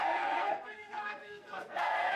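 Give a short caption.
A football team in a huddle shouting a team chant together, several loud group shouts in unison.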